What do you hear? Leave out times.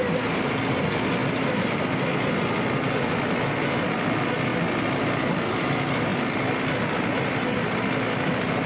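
Mahindra Arjun Ultra-1 605 DI tractor's four-cylinder diesel engine running close by at a steady speed, a loud, even drone that does not change.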